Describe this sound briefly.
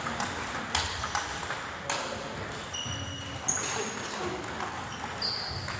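Table tennis balls clicking off paddles and tables in quick irregular strokes, several rallies overlapping, with a few short high squeaks.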